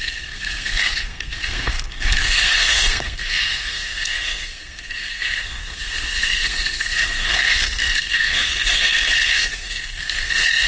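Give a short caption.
Skis carving and skidding on groomed packed snow: a scraping hiss that swells and eases with each turn.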